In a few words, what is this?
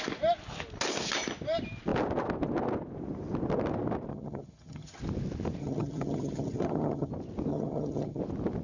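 gunshot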